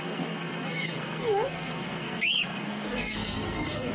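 Cockatiel and other aviary birds calling: a quick run of high chirps about a second in, one loud rising-and-falling whistle halfway through, and another burst of high chirps near the end.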